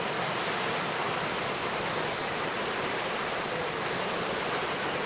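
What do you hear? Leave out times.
Steady rush of the flooded River Afan in spate, brown whitewater pouring over rocks and a weir. Its tone shifts slightly between shots.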